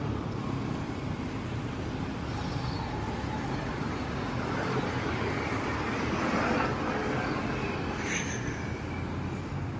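City street traffic: cars and motorcycles passing on a multi-lane road, a steady wash of engine and tyre noise that swells about two-thirds of the way through as a vehicle passes close.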